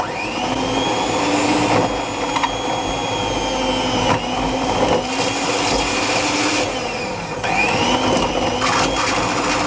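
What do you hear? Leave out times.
Electric stand mixer beating butter and sugar at high speed, creaming them until pale and fluffy.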